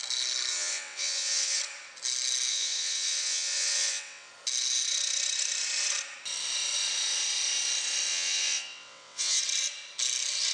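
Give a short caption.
A quarter-inch bowl gouge cutting a small piece of ash spinning on a wood lathe.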